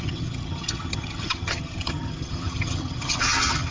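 Hands working a raw chicken carcass: scattered small wet clicks and pops from skin and flesh being pulled apart, with a brief rustling scrape about three and a half seconds in. A low steady hum runs underneath.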